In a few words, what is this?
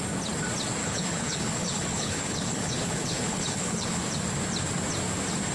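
duck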